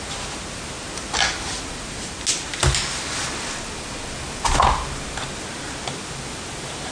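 A few small clicks and taps as a homemade steel lens spanner wrench and a Helios 44-2 camera lens are handled, the spanner's pins meeting the lens's retaining ring; the loudest tap comes about four and a half seconds in.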